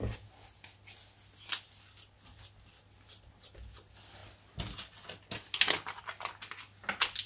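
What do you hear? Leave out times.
Plastic cling film crinkling in faint, irregular crackles as hands press and flatten a ball of minced beef into a patty between two sheets of film.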